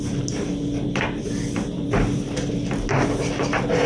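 A few light wooden knocks and clacks as wooden puzzle pieces are tapped and pushed against a wooden puzzle board on a table, spaced about a second apart, the loudest about three seconds in.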